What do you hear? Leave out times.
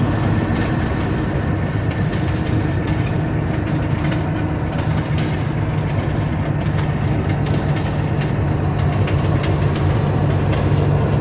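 Mack R-model truck's diesel engine running steadily under way, heard from inside the cab, with frequent clicks and rattles from the cab and tyres on a dirt road.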